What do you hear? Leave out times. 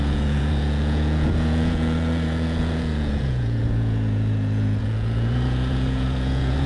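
Quad bike (ATV) engine running while riding, its pitch rising and falling as the throttle changes.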